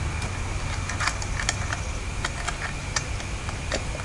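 Irregular light clicks and taps of small metal parts as a 1984 Honda Shadow VT500C carburetor is handled and fitted together by hand.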